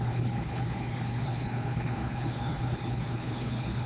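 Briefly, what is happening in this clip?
Operating-room equipment running: a steady low hum with a constant high tone over it, unchanging throughout.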